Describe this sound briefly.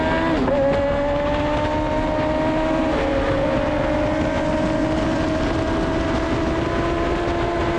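Racing motorcycle engine at speed on a track, heard onboard.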